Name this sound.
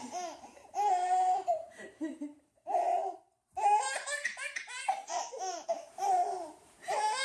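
baby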